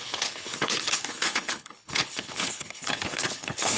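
Paper pages of a notebook being turned and handled over a textbook: a run of rustling and crinkling with sharp page flicks, pausing briefly about two seconds in.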